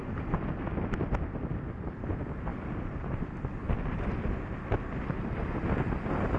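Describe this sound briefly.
Wind buffeting the microphone of a moving motorbike: a steady rush with a few short, sharp buffets.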